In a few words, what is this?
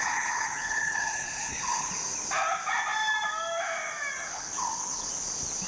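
rooster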